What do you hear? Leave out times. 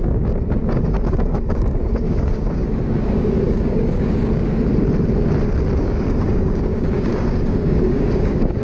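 Loud, steady wind buffeting the microphone of a camera riding on a moving bicycle, over a low rumble with a faint steady hum, the sound of the bike rolling on asphalt.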